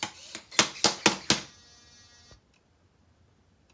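R2-D2 replica droid making a rapid series of sharp clicks, about four a second, for a second and a half. A faint, steady buzz follows and stops abruptly with a click about two and a half seconds in.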